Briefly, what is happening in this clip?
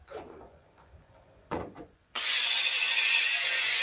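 A few light knocks and clicks.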